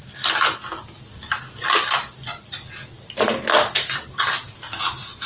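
Crinkling and clicking of a small food coloring box and its plastic wrapping being handled and opened by hand, in irregular bursts of crackle.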